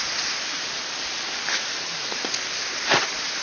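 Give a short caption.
Dogs play-fighting in snow: bouts of growling with short scuffling knocks, over a steady hiss.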